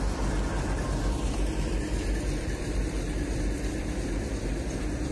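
TEP70BS diesel passenger locomotive idling at a standstill: a steady low engine rumble with a faint steady hum, no horn.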